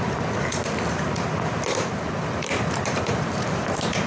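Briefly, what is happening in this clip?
Plastic wrapping and tissue paper crinkling as a boxed mug with a clear plastic window is handled, in scattered short crackles over a steady hiss.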